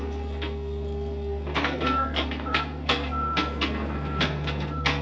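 Heavy equipment engine idling steadily, with scattered clicks and knocks. From about one and a half seconds in, a string of short high-pitched beeps at one pitch, unevenly spaced, runs for about three seconds.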